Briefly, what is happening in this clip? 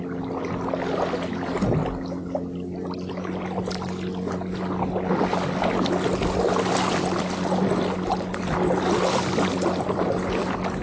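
Kayak paddle strokes: the blades of a double-bladed paddle dipping into the water on alternating sides, with irregular splashing and water trickling off the blades. A steady low hum sits underneath.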